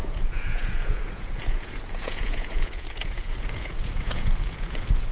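A steady low rumble of microphone noise from the camera being carried at walking pace, with faint scattered ticks.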